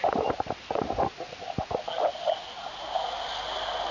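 Handling noises: a run of short knocks and rustles in the first second and a half, then a few scattered clicks, over steady street background noise.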